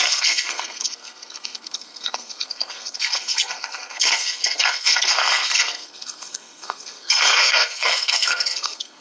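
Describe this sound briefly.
Raccoon eating dry cat kibble from a metal bowl.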